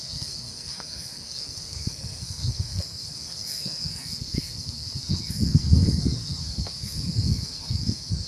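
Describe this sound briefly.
A steady, high-pitched chorus of insects droning without a break.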